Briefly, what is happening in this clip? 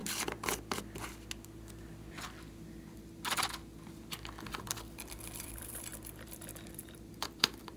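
Small plastic containers being handled, opened and tapped out, with glitter and foam beads shaken into glass trays: irregular clicks, taps and brief crinkly rustles, sometimes two or three close together.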